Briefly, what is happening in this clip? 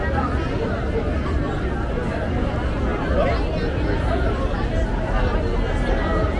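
Steady chatter of many people talking at once, from diners at open-air tables and passersby.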